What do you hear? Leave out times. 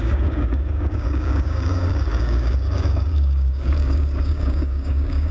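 Racing hydroplane's engine running flat out, heard from on board over a heavy low rumble.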